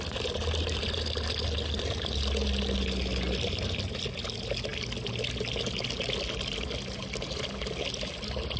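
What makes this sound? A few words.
water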